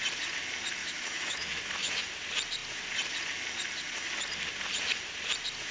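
Audience applauding, a dense crackle of many claps that cuts off suddenly at the end.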